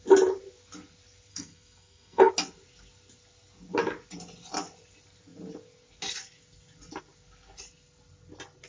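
Metal spatula knocking and scraping against a steel kadai and bowl as fried potato pieces are lifted out of the oil: a string of separate clinks and scrapes, the loudest about half a second, two, three and a half and six seconds in.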